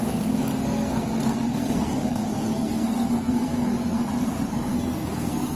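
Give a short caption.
Racing karts' small engines running together on track, a steady hum with little rise or fall in pitch.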